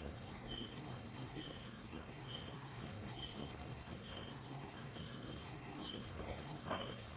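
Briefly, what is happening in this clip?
Crickets trilling steadily and high-pitched throughout.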